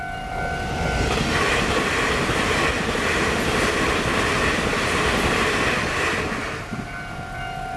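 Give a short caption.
Level-crossing warning bell ringing steadily.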